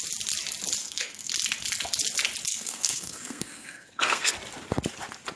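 Water splashing and sloshing as it is thrown over a person, with knocks and rustles from the jostled phone. A fresh splash comes in suddenly near the end.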